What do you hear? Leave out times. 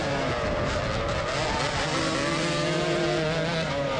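Small motocross bike engine revving hard from a standing start, its pitch climbing and dropping again and again through gear changes, with other racing motorcycles close by.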